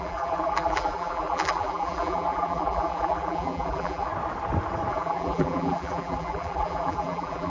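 Vitilan i7 Pro e-bike riding along a paved trail: a steady whine from the motor and tyres over light wind noise. A few sharp clicks come about a second and a half to a second in, and two thumps from bumps in the path around four and five seconds in.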